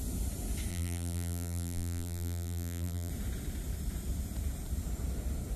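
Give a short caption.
Freight cars of a mixed manifest train, mostly covered hoppers, rolling past close by, wheels on rail giving a steady heavy rumble.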